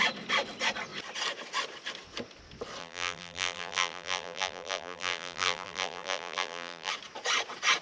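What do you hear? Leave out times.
A hand blade shaving a stick of wood held in a wooden shaving horse: quick repeated scraping strokes that peel off curls of wood.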